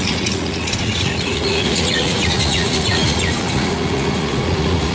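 Vande Bharat Express electric multiple-unit train running slowly as it approaches: a steady rumble of wheels on rails with a constant hum, and a run of short high chirps about halfway through.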